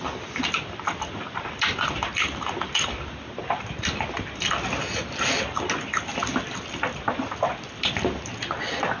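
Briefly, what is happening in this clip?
Close-up eating sounds of rice and dal eaten by hand: chewing and lip smacks in irregular short clicks, with the soft squish of fingers mixing rice on a steel plate.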